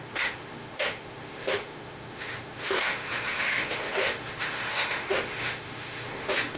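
A series of sharp, soft clicks, roughly one a second, with faint crackling between them.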